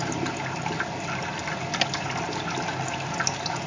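A thin stream of crude alcohol from a still's outlet pipe pours steadily into a brimming glass hydrometer jar, with a constant trickle and small splashes.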